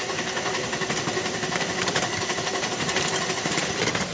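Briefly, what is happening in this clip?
Miniature 7¼-inch gauge Fairlie's Patent steam locomotive and its carriages running steadily along the track, with wheels clicking over the rail joints.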